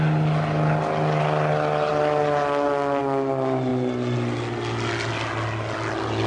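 Extra 300 aerobatic monoplane's propeller and six-cylinder Lycoming engine droning steadily as it passes, the pitch falling slightly as it goes by.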